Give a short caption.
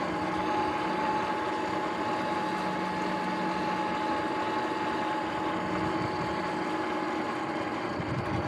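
Sur-Ron electric dirt bike's motor and drivetrain whining steadily while cruising, over wind and tyre noise.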